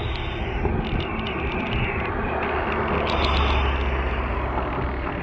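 Wind rushing over a bike-mounted action camera and tyres rolling on wet pavement at a slow riding pace. The low rumble swells for a couple of seconds about halfway through, with scattered light clicks and rattles from the bike.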